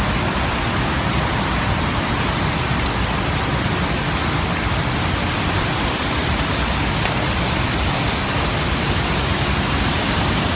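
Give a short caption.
Steady city street traffic noise, a continuous low rumble of passing cars.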